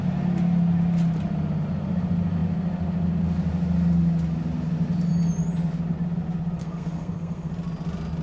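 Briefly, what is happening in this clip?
Interior sound of a Scania L94UB CNG bus with a ZF automatic gearbox under way: a steady low engine drone, with whines from the driveline that rise and fall in pitch as the bus accelerates.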